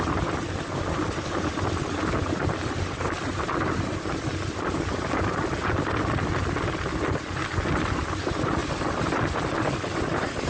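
Wind buffeting and rumbling on a phone microphone on a ferry's open deck, over the steady low hum of the ferry's engine.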